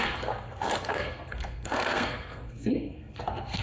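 Stiff plastic tub of frozen peeled garlic cloves being handled and opened: a few short crinkling rustles of the plastic, about a second apart.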